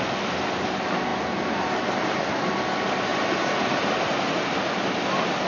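Small waves breaking and washing up on a sandy shore, a steady surf hiss.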